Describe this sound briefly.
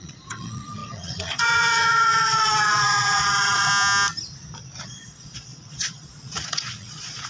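Home-built PAC electric fish stunner whining while it is powered into the water.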